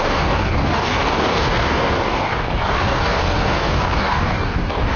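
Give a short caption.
Wind rushing over the camera microphone while skiing downhill, mixed with skis scraping over groomed packed-powder corduroy.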